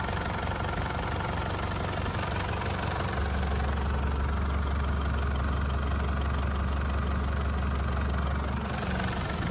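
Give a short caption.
2010 Holden Colorado's 3.0-litre four-cylinder turbo-diesel engine idling just after start-up.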